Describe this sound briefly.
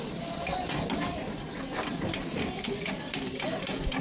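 Irregular light clicks and taps from handling a steel flat bar and a resting angle grinder.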